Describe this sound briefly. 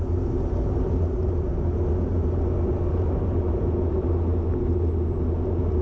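Steady rumble of wind and tyre road noise picked up by a road bike's action camera while riding at speed, with a low hum throughout.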